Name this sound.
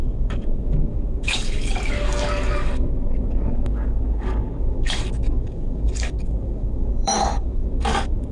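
pouring water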